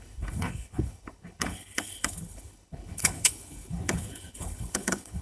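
Irregular knocks, clicks and rustling from a handheld phone being carried and jostled.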